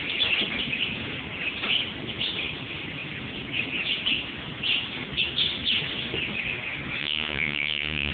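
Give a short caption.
Continual high chirping of many small birds, short calls overlapping one another.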